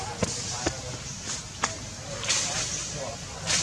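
Indistinct voices of people talking in the background, over a steady outdoor hiss, broken by several sharp clicks.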